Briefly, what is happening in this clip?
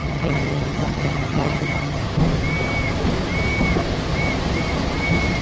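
Railway carriage rolling slowly through station pointwork, its wheels rumbling and clicking irregularly over rail joints and points.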